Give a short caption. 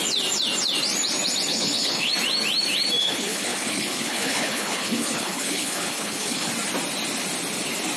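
A small bird singing.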